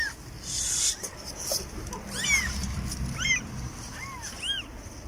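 Newborn kittens mewing faintly: about half a dozen short, high, thin squeaks that rise and fall in pitch, several coming close together in the middle.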